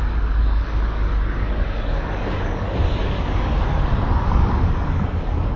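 Street traffic noise that swells as a vehicle passes, from about two and a half to four and a half seconds in, over a steady low wind rumble on the microphone.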